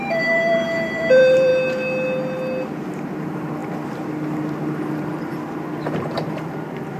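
GO Transit bi-level coach door-closing chime: three descending tones, the last held longest, warning that the doors are about to close. After the chime a steady low hum from the train continues, with a few faint clicks.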